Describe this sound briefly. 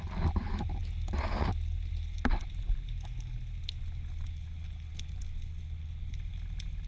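Underwater sound on a freediver's descent.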